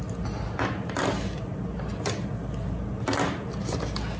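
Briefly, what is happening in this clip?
Plastic twin-tip alcohol markers (Touch Migo) being handled on a desk: about seven scattered sharp clicks and knocks as markers and caps are picked up, set down and tapped against each other, over a steady low hum.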